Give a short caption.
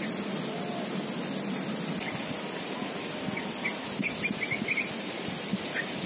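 Steady, high-pitched drone of insects in the forest.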